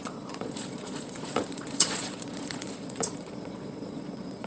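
Eating a seafood boil by hand: scattered wet mouth clicks and lip smacks while chewing, with one sharper smack about two seconds in.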